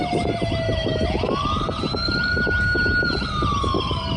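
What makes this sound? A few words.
siren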